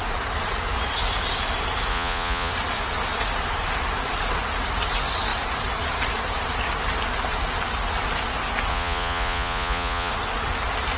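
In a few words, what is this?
rain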